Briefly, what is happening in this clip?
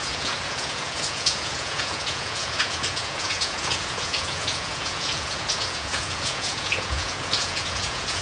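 Steady rain falling, with many close drops ticking.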